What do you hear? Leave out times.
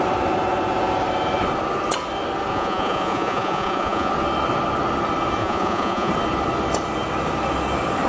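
55-ton dental floss making machine, a vertical hydraulic press, running steadily with a mechanical hum made of several steady tones over a noisy drone.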